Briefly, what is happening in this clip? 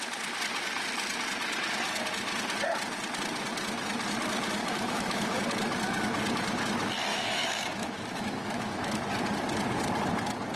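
A long-tail boat's large, exposed turbocharged engine running.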